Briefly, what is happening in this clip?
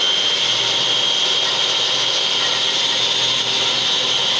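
Electric wall chaser cutting a groove into a concrete block wall: a loud, steady high motor whine over the grinding of the blade in the block.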